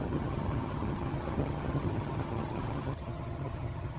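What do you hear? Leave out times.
TCDD 56548 steam locomotive standing in steam.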